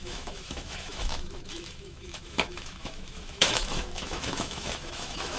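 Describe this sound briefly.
Plastic packaging crinkling and rustling as a thin plastic bag is handled and pulled open.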